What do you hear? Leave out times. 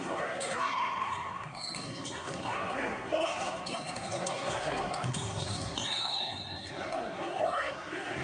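Gym crowd and players talking over one another in a large echoing hall, with a basketball bouncing on the hardwood court.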